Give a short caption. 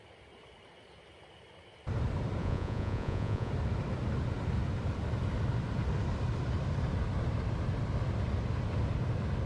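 Mountain stream water rushing over rocks, heard in several cuts.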